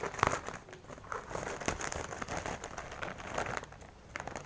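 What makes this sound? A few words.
plastic bag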